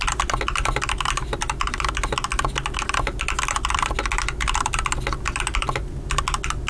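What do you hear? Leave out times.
Continuous fast typing on a KBD75 mechanical keyboard fitted with lubed Gateron Red linear switches: a dense stream of keystroke clacks.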